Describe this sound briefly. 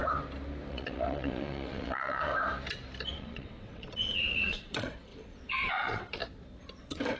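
Scattered metal clinks and knocks from hands working parts inside an opened automatic transmission case, with voices and animal calls in the background.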